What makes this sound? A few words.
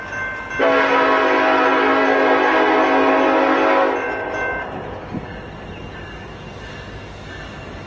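train horn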